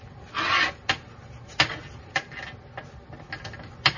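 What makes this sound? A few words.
aerosol spray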